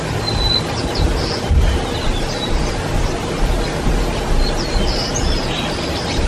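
Small songbirds chirping in short, high calls scattered through, over a low rumble with a few brief low thumps.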